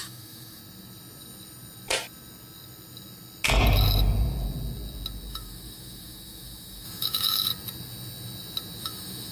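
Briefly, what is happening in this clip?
A few sharp clicks or hits.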